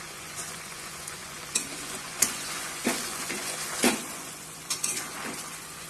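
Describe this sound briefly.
Oil sizzling in a frying pan while a spatula stirs, with sharp clicks and scrapes of the spatula against the pan.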